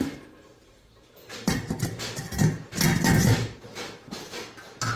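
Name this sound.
pot lid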